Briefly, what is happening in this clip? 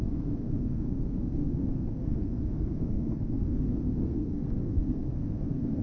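Steady low rumble of wind buffeting the microphone.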